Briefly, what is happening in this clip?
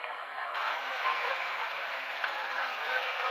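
A siren wailing.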